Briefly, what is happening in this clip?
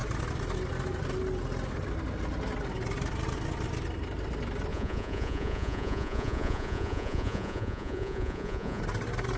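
Diesel engines of heavy machinery running.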